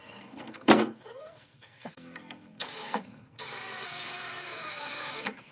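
A sharp wooden knock about half a second in, then a cordless drill-driver running for about two seconds as it drives a screw through a steel door hinge into pallet wood, its pitch sagging slightly as the screw seats before it stops abruptly.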